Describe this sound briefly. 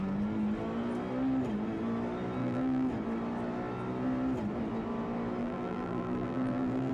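Nissan Almera GTi's SR20DE two-litre four-cylinder engine driven hard, heard onboard the rally car.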